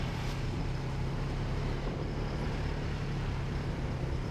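ATV engine running at a steady pace while riding a dirt trail, heard close up from the machine carrying the camera, with a haze of wind and trail noise over its low hum.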